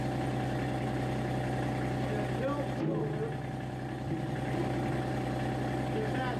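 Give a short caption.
Massey Ferguson GC1723E sub-compact tractor's three-cylinder diesel engine running steadily while the front loader is worked to release the bucket from its quick-attach.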